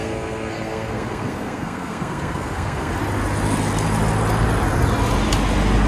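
Road traffic going past, with a vehicle's low engine rumble building and growing louder toward the end.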